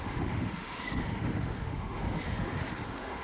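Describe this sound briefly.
Wind buffeting the microphone in gusts, over the steady hum of an idling outboard motor, with a few light clicks.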